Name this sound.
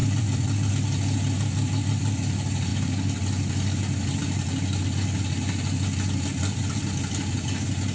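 car engine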